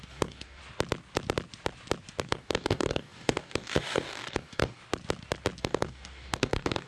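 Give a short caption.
Professional 1.3G display fireworks heard from the mortar-rack firing line.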